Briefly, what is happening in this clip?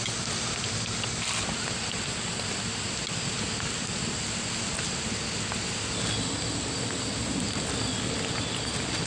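Pork belly and vegetables sizzling on a griddle pan over a campfire.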